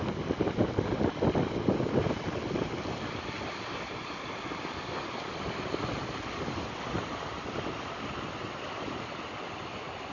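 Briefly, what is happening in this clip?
Floodwater flowing across a road, with wind noise on the microphone and vehicles driving through the deep water, tyres throwing up spray.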